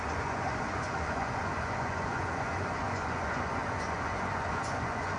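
Belt-driven patoz threshing machine running steadily while threshing grain: a continuous mechanical hum.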